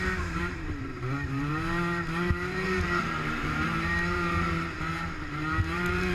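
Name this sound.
snowmobile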